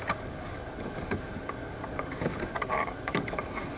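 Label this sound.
soffit panel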